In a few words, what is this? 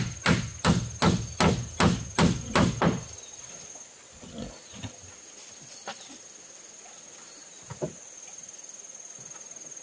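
hammer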